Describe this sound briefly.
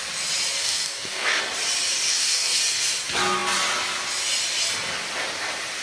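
DT1000-4 wood polishing machine running.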